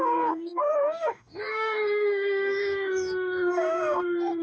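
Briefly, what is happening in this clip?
Puppies howling in long drawn-out cries that waver and fall in pitch, over a steadier low held note.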